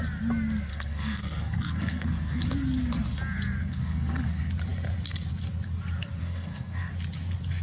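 Children eating: scattered crunchy bites and chewing clicks, with a few short animal calls in the background during the first half.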